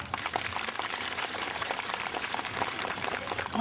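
Audience applause: many hands clapping in a dense, steady patter that gives way to a woman's voice resuming near the end.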